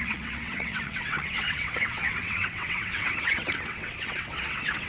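A large flock of broiler chickens, about 26 days old, cheeping and clucking in a constant chorus of high calls.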